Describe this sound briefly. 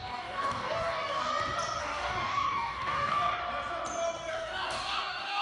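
Basketball game in a gym: the ball bouncing on the hardwood floor while players and spectators call out, echoing in the large hall.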